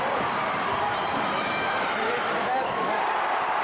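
Basketball game sound in a gym: steady crowd noise with voices calling out, and a ball bouncing on the court.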